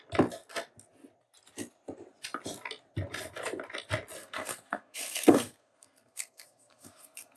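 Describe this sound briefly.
Hands handling paper craft pieces on a tabletop.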